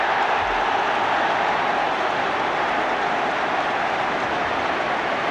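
A large football crowd cheering a home goal: a dense, steady wall of many voices that eases slightly over the few seconds.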